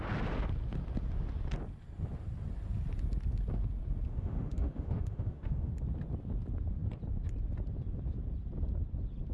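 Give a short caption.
Wind buffeting the microphone of a camera on a moving road bike, with a heavy low rumble from the ride and scattered small clicks and rattles.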